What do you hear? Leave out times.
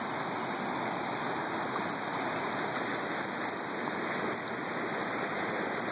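Floodwater rushing down a swollen river and pouring over a low dam: a steady rush of water that grows gradually louder as the falls over the dam come nearer.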